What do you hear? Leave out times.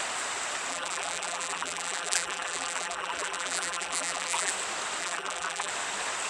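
Creek water running steadily.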